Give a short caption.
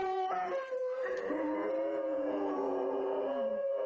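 A German shorthaired pointer and a Jack Russell terrier howling together: long, drawn-out howls that overlap.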